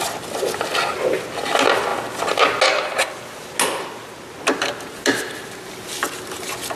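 Hand Torx driver clicking and clinking against the screws and housing of an Espar D5WSC coolant heater as its cover screws are taken out. About seven sharp clicks, irregularly spaced, with the loudest about two and a half seconds in.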